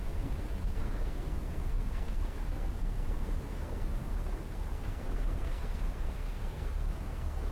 thiessow: aussichtspunkt kleiner königstuhl - the city, the country & me: lookout point
birds and waves
the city, the country & me: march 6, 2013